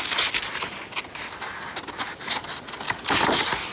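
A picture book's page being turned: soft paper rustling, faint at first and loudest in the last second or so.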